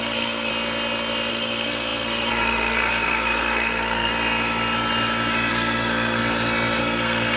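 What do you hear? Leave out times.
Small water-cooled high-pressure PCP air compressor running steadily while filling an air tank, a continuous mechanical hum with several steady tones.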